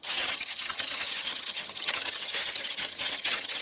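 Clear plastic bag crinkling and rustling as it is handled, wrapped around a handheld wireless microphone being lifted out of its foam packing. The crackle starts just after a brief pause and goes on steadily.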